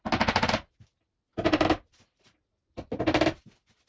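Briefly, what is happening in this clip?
A hand-held blade scraping and scoring a plastered wall.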